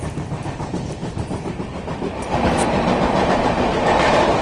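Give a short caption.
Mandovi Express passenger train running at speed, with its wheels clattering along the rails, heard from an open coach doorway.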